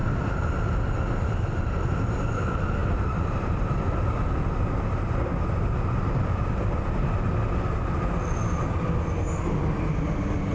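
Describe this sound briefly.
Sendai Subway Tozai Line linear-motor train running through a tunnel, heard from inside the rear cab: a steady low rumble with a motor whine that slowly falls in pitch.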